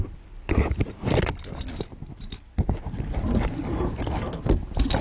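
Handling noises as a caught fish is put into a container: a few sharp knocks and thuds, two close together about a second in and another pair near the end, with rustling between them.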